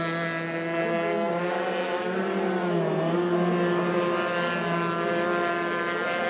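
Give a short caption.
High-revving outboard engines of F-350 hydro race boats running on the water, a continuous engine whine.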